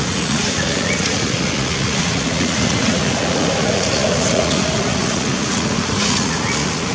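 Steady wind buffeting the microphone, a rumbling noise that rises and falls slightly, with a few faint clicks near the end.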